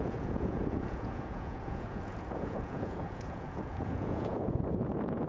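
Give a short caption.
Steady wind noise on the microphone of a bicycle in motion at speed.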